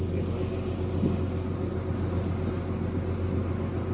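A large car ferry's engines run with a steady low drone while the ship is under way.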